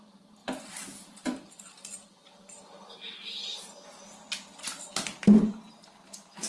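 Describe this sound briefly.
Dog worrying a dropped onion across a hard floor, peeling it with its teeth: scattered small clicks, taps and scrapes.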